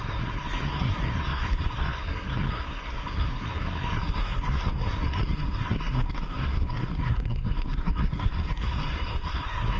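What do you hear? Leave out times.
Wind rumbling over a microphone on the move.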